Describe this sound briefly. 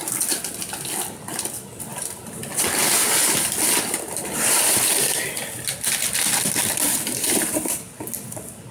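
Packing paper rustling and crinkling in a few bursts.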